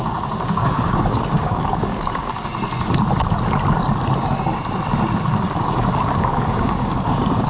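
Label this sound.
underwater water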